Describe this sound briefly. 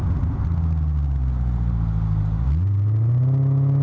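Maserati GranTurismo's 4.2-litre V8 heard at the tailpipe through a SuperSprint exhaust while driving. The engine note falls as the car slows.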